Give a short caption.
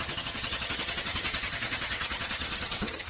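Homemade oscillating-cylinder steam engine, built from a syringe on a wooden frame, running fast on steam: a dense, steady hiss of escaping steam over the whirr of the spinning flywheel.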